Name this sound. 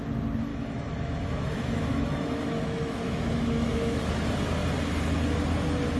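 excavator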